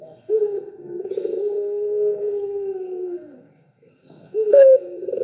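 Caged dove cooing: one long, low coo of about three seconds that sinks slightly in pitch at its end, then a short pause and another coo starting near the end.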